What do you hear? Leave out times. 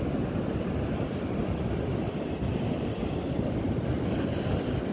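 Wind buffeting the microphone over the steady wash of surf, a continuous low rushing noise with no breaks.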